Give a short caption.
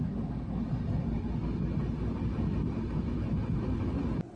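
A passenger train running at speed, heard from an open coach doorway: a steady rumble of wheels on rails.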